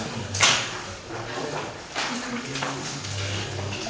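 Low, indistinct voices in a meeting room, with a brief sharp noise about half a second in.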